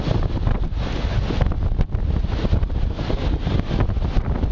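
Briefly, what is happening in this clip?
Wind noise on the microphone, a continuous low rumble with a busy pedestrian street faintly underneath.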